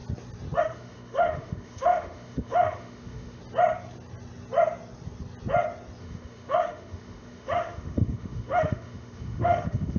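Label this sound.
dog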